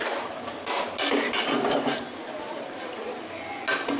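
Metal ladle clinking and scraping against the sides of a metal cooking pot while stirring thick khichuri: a sharp clink about a second in, a few quicker knocks over the next second, and one more clink near the end.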